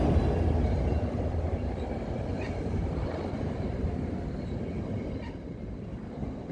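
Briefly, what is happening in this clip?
A New Jersey Transit passenger train's locomotive passes close by with a loud, steady low hum.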